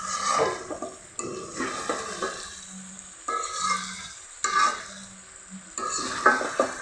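Metal spatula stirring and scraping chicken and potato curry around a large metal karahi, with a stroke about every second and the odd click of metal on metal, over the sizzle of the curry frying in oil.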